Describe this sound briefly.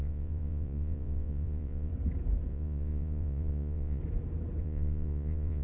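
Car interior driving noise.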